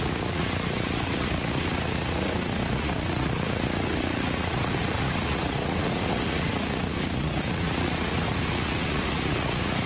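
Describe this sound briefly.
Two Wright R-1820 Cyclone nine-cylinder radial engines of a B-17 bomber idling with their propellers turning, a steady loud rumble of rapid firing. They are warming up after a cold start.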